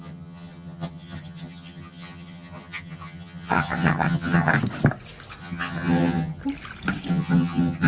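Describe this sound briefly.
Mustard seeds being ground on a sil-nora, a flat grinding stone with a stone roller.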